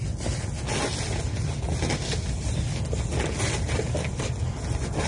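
Rustling and crinkling of an insulated fabric delivery bag and its plastic wrapping being handled, with a few faint taps, over a steady low rumble.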